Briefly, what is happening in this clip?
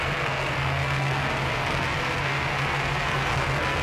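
Engineless soapbox car rolling fast downhill on tarmac: a steady rush of wind over the microphone and road rumble from the wheels, with a low steady drone underneath.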